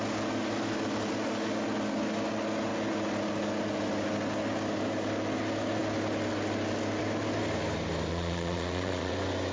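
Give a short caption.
Claas Xerion 3800 tractor's diesel engine running steadily under load while working a field.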